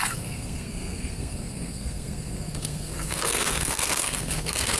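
A crinkling rustle for about two seconds, starting about three seconds in, over a faint background hiss.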